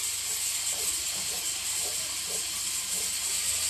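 Tailor's shears cutting through printed cotton fabric on a cutting table: faint soft snips, about five of them, over a steady hiss.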